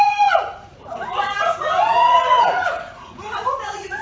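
Performers' voices crying out without words: a high, held cry at the start, then long cries that rise and fall in pitch.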